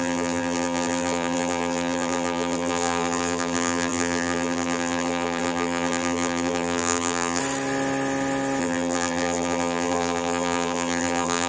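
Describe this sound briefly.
Horizontal wood boring machine running with a steady hum as its drill bit bores into a clamped wooden beam.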